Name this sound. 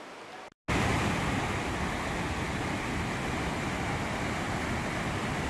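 rushing water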